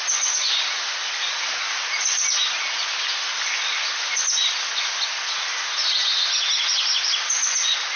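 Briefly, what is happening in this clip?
Chickens in a yard with small birds chirping over a steady hiss.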